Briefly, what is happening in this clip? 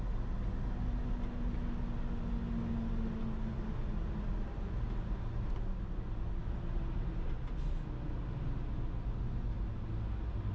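School bus's MaxxForce DT inline-six diesel running under way, a steady low drone.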